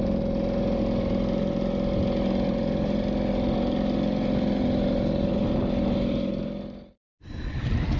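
Hangkai 3.6 HP outboard motor running at a steady speed, pushing an inflatable boat across the sea. It cuts off abruptly about six and a half seconds in, and wind and splashing water follow.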